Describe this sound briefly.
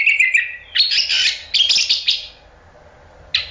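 Orange-headed thrush singing loud phrases of rapid, sharp high notes.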